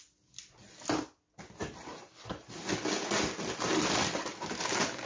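Plastic packaging rustling and crinkling as items are rummaged through and a crisp snack bag is pulled out. It builds from about two seconds in and turns busy and dense.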